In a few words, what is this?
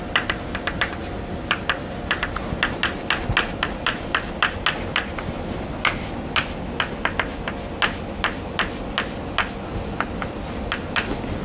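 chalk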